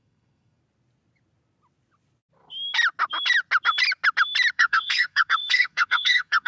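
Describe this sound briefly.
Grey francolin calling.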